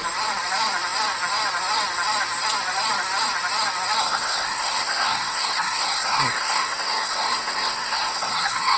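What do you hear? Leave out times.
Multichannel peristaltic flow-dividing pump running slowly, at about 54 RPM, while it pumps a thick clay-wax emulsion: a steady machine whine that pulses evenly.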